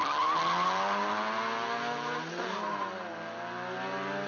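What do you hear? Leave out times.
Race cars' engines revving hard as they launch and accelerate in a drag race, the pitch climbing in each gear and dropping back at each gear change, several times over.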